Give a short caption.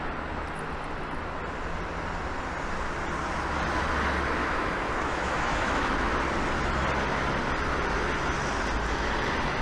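City street traffic: a steady rumble of cars on the road, with vehicles passing and swelling up and fading away a few times.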